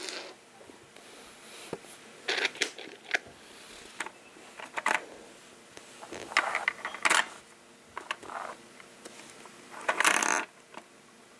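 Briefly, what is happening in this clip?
Home-built LEGO candy machine worked by hand.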